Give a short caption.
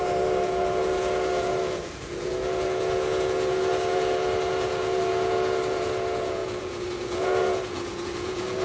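Steam locomotive's chime whistle sounding a chord of several tones, loud, in three long blasts and one short one (long, long, short, long), the pattern of a grade-crossing signal. Steady running train noise sits underneath.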